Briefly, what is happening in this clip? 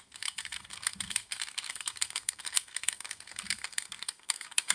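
Replica SilencerCo Osprey suppressor being handled and screwed onto an airsoft pistol's threaded barrel: scattered clicks.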